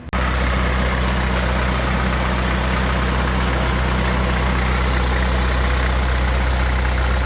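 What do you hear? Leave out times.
Diesel engine of a 2003 Bobcat 753 skid steer loader idling steadily.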